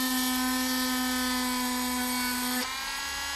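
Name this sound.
rotary tool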